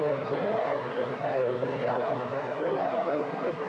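Radio receiver static with a weak, unintelligible voice from a distant station wavering through the noise.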